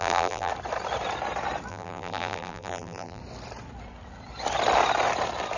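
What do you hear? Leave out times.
Small electric 1/16-scale RC truck driven in bursts over gritty tarmac.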